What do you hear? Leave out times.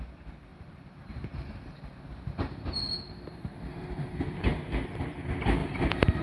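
JNR-built 115 series electric train of the Shinano Railway approaching and growing steadily louder. Its wheels click sharply and more often over the rail joints as it draws near.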